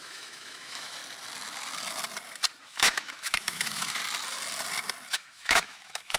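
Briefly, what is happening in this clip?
Skateboard wheels rolling on concrete with a steady gritty hiss, broken by several sharp clacks of the board hitting and landing on the concrete.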